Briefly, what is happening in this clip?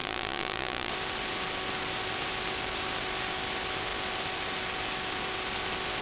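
Steady electrical hiss with a faint hum of a few steady tones and nothing else, the noise of an empty audio channel.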